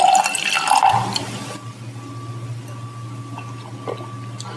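Red wine pouring from a bottle into a stemmed tasting glass, splashing with two surges in the first second and a half. After that only a faint steady room hum remains.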